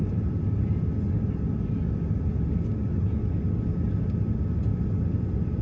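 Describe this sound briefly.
Steady cabin noise of a Boeing 787-9 airliner in flight, heard from an economy window seat: a constant low drone of engine and airflow noise with a faint steady hum above it.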